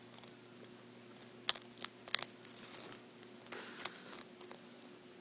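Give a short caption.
Guinea pig biting into a crisp puffed-rice treat.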